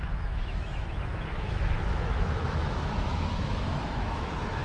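Outdoor ambience: a steady low rumble, with a few faint bird chirps about half a second in, around a second in and again near the end.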